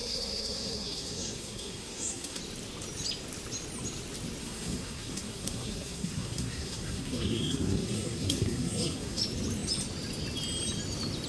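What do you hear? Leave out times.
Birds chirping and trilling over a steady low rumble of rain and distant thunder.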